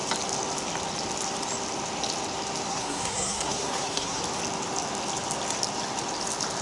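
Light rain falling on a river: faint scattered drop ticks over a quiet, even hiss, with a faint steady hum underneath.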